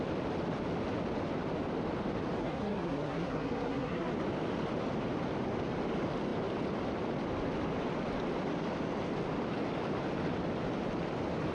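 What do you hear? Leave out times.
Fast, shallow river riffle rushing steadily over stones, heard loud and close with the microphone just above the broken water.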